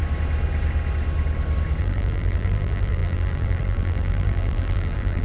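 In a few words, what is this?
diesel engine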